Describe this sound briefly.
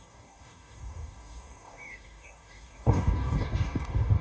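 Chickens clucking and calling with small birds chirping, across several short cuts between scenes.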